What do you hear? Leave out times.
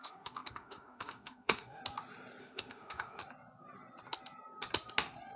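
Typing on a keyboard: a run of irregular, quiet key clicks as a short name is entered.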